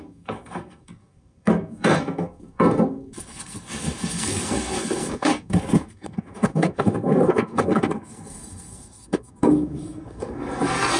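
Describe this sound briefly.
Cardboard flat-pack boxes for IKEA ELLOVEN monitor stands being cut open and unpacked: cardboard scraping and rustling, paper wrapping being pulled out, and sharp knocks as parts are handled.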